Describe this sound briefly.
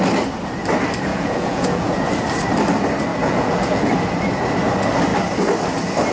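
Meitetsu electric commuter train running along the track, heard from the driver's cab: steady running noise with the wheels clacking over rail joints.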